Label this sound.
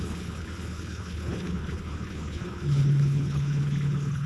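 excavator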